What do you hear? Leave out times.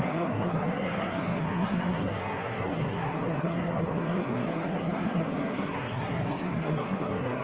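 The piston engines of B-25 Mitchell bombers, twin radials, droning steadily in flight.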